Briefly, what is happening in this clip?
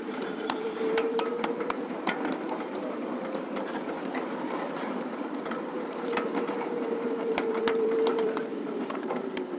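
A ride-on 1/8-scale (7.5-inch gauge) backyard train running along its track: steady mechanical clatter from the running gear.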